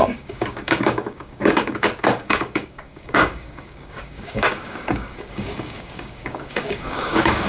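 Irregular plastic clicks and knocks from handling the detergent drawer of a Beko front-loading washing machine, with sharper knocks about three seconds in and at the end.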